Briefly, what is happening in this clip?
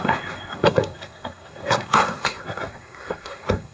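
Irregular clicks, taps and faint rustling from hands handling small parts and wires.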